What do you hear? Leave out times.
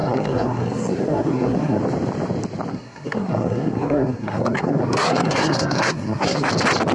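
Strong storm wind buffeting the microphone over the rush of heavy surf breaking on a pebble shore.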